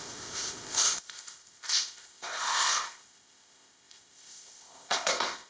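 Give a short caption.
Hand brush sweeping dry wood shavings across a concrete floor into a plastic dustpan, in short swishes with pauses.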